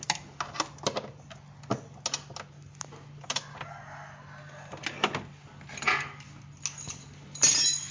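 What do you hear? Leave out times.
Hand ratchet with a 10 mm socket doing up the timing-belt cover bolts: irregular metallic clicks and knocks of tool on metal.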